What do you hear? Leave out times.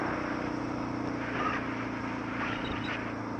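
Suzuki DR650's single-cylinder four-stroke engine running at a steady, low road speed while the motorcycle rides a rough two-track dirt road.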